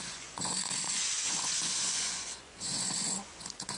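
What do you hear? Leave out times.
Sleeping baby snoring.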